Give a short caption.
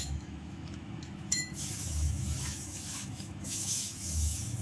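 A few light clinks as salt is spooned from a small bowl.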